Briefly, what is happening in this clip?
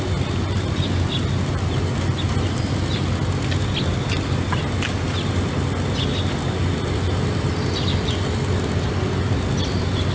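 Small birds chirping faintly.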